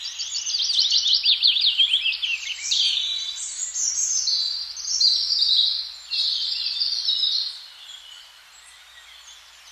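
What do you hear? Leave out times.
A small songbird singing, high-pitched chirping and fast trilled phrases that come and go with short pauses.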